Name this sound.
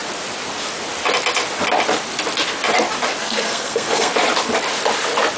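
packaging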